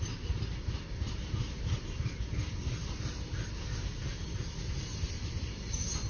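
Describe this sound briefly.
Loaded open coal wagons of a long freight train rolling steadily past on the track: a constant low rumble of wheels on rail, with thin, intermittent high-pitched wheel squeal.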